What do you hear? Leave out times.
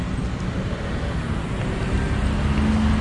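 Road traffic.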